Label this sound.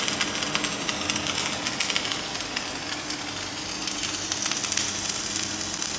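welding arc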